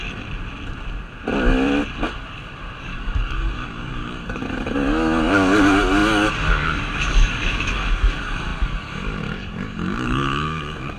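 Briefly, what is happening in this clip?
KTM 250 SX two-stroke motocross engine being ridden hard, revving up and falling away again and again through the gears.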